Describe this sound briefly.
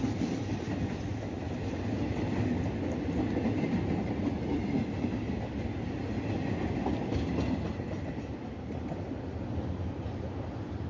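Container freight train passing at close range on the adjacent track.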